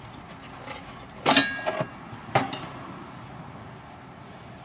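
Metal parts knocking together: a loud clank with a brief metallic ring about one and a half seconds in, followed by two smaller knocks.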